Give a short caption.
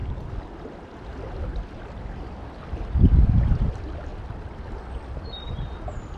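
River water flowing steadily.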